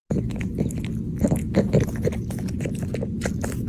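A pug puppy chewing and gnawing on a chew treat close to the microphone: irregular crunching bites, several a second, beginning after a moment of silence.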